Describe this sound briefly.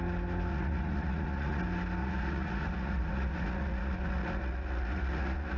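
Race car engine of a Sprite/Midget-class racer heard from its open cockpit, running hard at high revs with its pitch held nearly level the whole time, under a low rumble of wind and road noise.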